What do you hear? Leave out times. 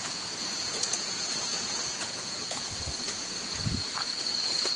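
A steady, high-pitched chorus of forest insects, crickets or cicadas, running on without a break. Scattered small clicks and snaps and a couple of low thumps come from someone pushing through undergrowth.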